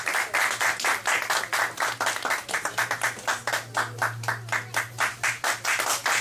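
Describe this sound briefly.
Audience applauding.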